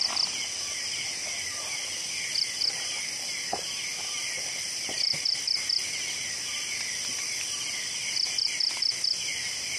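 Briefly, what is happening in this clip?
Night forest chorus: a steady high buzz of insects.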